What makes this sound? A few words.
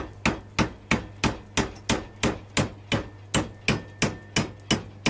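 hammer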